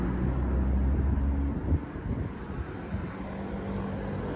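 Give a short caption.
Road traffic on a busy street.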